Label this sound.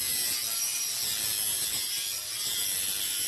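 angle grinder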